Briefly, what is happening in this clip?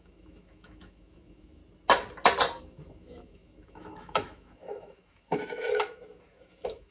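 Ladle and steel jam funnel knocking against a stainless steel preserving pan and glass jam jars, with hot red currant jelly being poured and dripping through the funnel into the jars. Several sharp knocks stand out.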